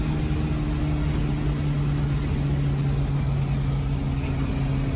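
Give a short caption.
VW Beetle's Type 4 2.7-litre air-cooled flat-four with a 4-2-1 exhaust cruising at highway speed, heard from inside the cabin as a steady drone over road noise.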